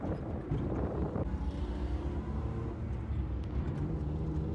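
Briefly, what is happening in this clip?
Steady road noise of a moving car, engine and tyres rumbling, heard from inside the car.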